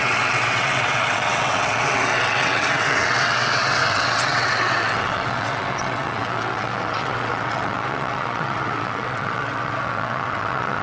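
HO scale model freight train running past on its track: a steady rolling rumble and hiss of the locomotives' motors and metal wheels on the rails. It eases off a little about four and a half seconds in as the diesel locomotives give way to the trailing autorack cars.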